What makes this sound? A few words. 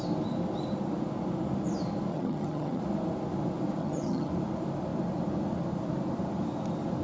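bird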